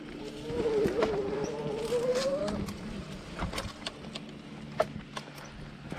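Electric mountain bike's hub motor whining under power, its pitch wavering and then climbing for a couple of seconds before easing off, over a steady low hum. Sharp knocks and rattles come from the bike jolting over the rough trail.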